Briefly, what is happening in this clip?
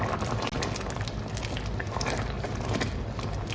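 Thick pea stew bubbling and simmering in a stainless steel pan, stirred with a wooden spoon.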